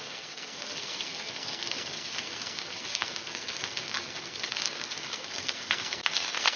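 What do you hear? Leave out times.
Food frying hard in a wok, sizzling steadily while a metal ladle stirs and scrapes against the pan with many small clacks. The sizzle swells and briefly drops away a few times.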